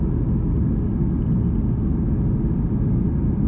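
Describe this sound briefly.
Cabin noise of a Boeing 737 MAX 9 at takeoff, heard from a window seat behind the wing: its CFM LEAP-1B engines run at takeoff power with a steady low rumble.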